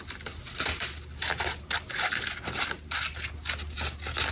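Scissors snipping through a sheet of paper, an irregular run of short snips, several a second, with paper rustling as the sheet is turned.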